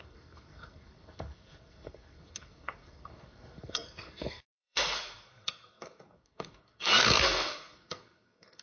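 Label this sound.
impact wrench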